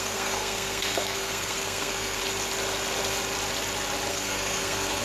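Chicken pieces sizzling gently in butter in a nonstick karahi as they are sautéed: a steady, soft hiss, with one faint click about half a second in.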